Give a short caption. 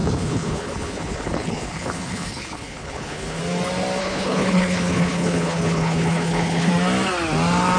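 A small engine running at a steady high speed.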